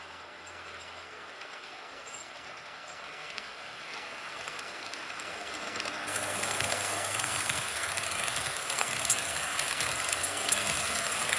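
Model freight train running past on the layout track, a steady rolling rattle of wheels on rails. It grows louder as the train nears and is loudest from about halfway in, with a few sharp clicks.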